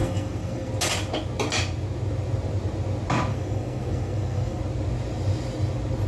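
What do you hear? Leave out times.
Metal underarm crutches knocking and clacking against the floor and kitchen counter, about six sharp knocks spread out, over a steady low hum.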